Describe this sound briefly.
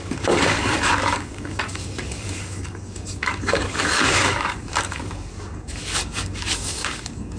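Dry lumps of sand-and-cement mix crumbled by hand in a plastic tub.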